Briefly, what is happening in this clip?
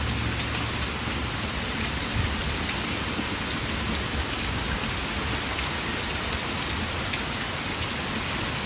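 Heavy rain pouring down steadily.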